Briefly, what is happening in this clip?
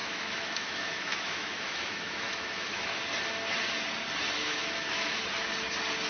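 Automatic horizontal hydraulic baling press running.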